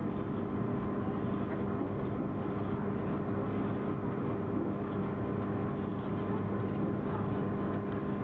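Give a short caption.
GoldenPass Panoramic electric train running along the track, heard from inside the passenger car.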